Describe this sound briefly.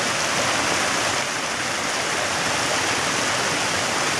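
Mountain stream running: a steady, loud rush of water spilling over rocks and down a small concrete chute.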